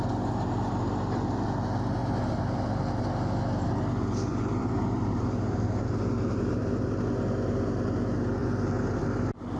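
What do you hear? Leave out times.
Tractor engine running steadily, driving a threshing machine that is threshing black chickpeas.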